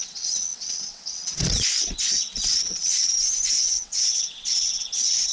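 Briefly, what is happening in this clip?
White-eye nestlings chirping continuously with rapid, high-pitched begging calls while being fed at the nest. A few short, soft knocks come from the nest branch, one just before the parent appears to feed them.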